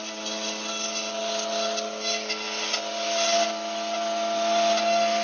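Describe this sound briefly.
Pressure washer running steadily, with the hiss of its high-pressure jet spraying across paver tiles.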